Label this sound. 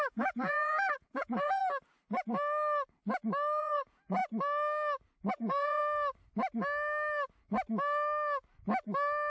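goose call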